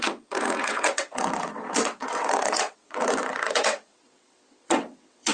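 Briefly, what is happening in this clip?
Small magnetic balls clicking and snapping together as strips of them are joined into a flat plate and stacked into columns. Quick runs of clicks and a rattling patter come first.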